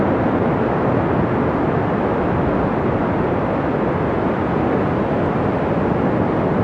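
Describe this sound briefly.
Steady, even rush of ocean surf breaking on a sandy beach, mixed with wind.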